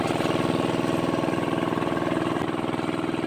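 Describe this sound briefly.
Hand tractor (power tiller) engine running steadily as it tills a flooded rice paddy. Its level steps up and down abruptly a few times.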